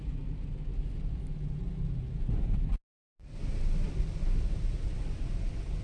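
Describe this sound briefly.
Loud, steady rumble inside a moving car on a rain-soaked road: engine and tyre noise mixed with rain hitting the car.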